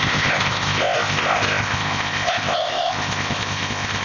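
ATV engine idling steadily, an even low pulsing that holds at one level throughout, with voices over it.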